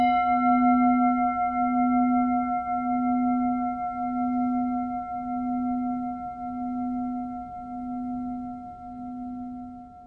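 A singing bowl struck once, ringing with a low tone that wavers in a slow beat and several higher overtones. The ring dies away slowly and fades out just before the end.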